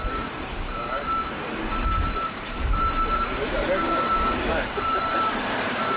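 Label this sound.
reversing alarm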